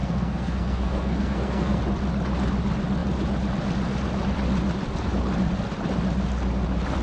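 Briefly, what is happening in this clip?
Bass boat's outboard motor running steadily at idle speed, with water washing along the hull and wind on the microphone.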